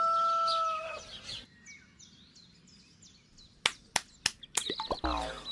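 A rooster crowing, its long held note ending about a second in, followed by faint chirps of small birds. From about four seconds, a run of sharp clicks or knocks and a low thump.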